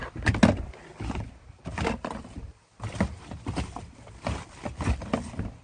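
Hands rummaging through a plastic bag, cables and gear in a car's footwell: rustling with a string of irregular plastic knocks and clunks, including handling of a plastic glove-box tray.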